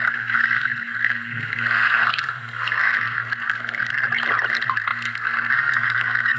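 Muffled underwater sound picked up by a camera in a waterproof housing: a steady watery hiss with a constant low hum beneath it and scattered faint clicks.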